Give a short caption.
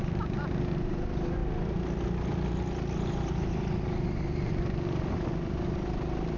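Go-kart heard from its own onboard camera while racing round an indoor track.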